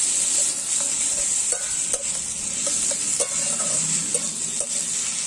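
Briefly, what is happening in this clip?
Sliced onions with ginger-garlic paste sizzling in hot oil in a metal kadai, stirred with a metal spatula that scrapes and clicks against the pan at irregular intervals.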